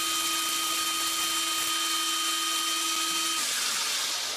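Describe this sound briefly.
Metal lathe starting up and running with a steady whine while taking a facing cut on an aluminium spacer held in its chuck.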